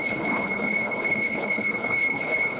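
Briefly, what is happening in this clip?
Moscow Metro train running with a steady high-pitched wheel squeal over the rumble of its running gear.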